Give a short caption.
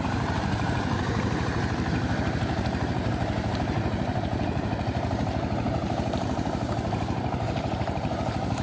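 Two-wheel power tiller's engine running steadily under load as it churns through flooded paddy mud, slowly fading as the tiller moves away. It is on a trial run after repair.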